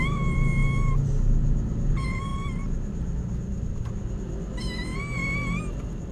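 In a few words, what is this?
cat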